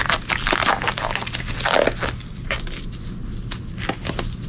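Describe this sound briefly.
Blue disposable exam gloves being pulled on.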